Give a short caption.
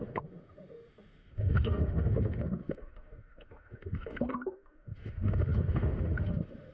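Scuba diver breathing through a regulator underwater.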